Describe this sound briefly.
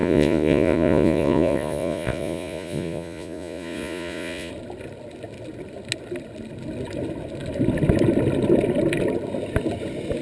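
A scuba diver's exhaled bubbles gurgling from the regulator, heard underwater through a GoPro dive housing.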